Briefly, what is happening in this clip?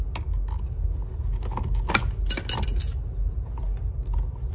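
Small sharp plastic clicks and rattles of MC4-type solar cable connectors being unlatched and pulled apart with a plastic disconnect tool.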